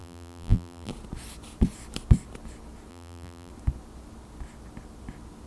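Handling noises at a desk: a handful of soft knocks and clicks spread out over several seconds, with a brief rustle about one and a half to two seconds in.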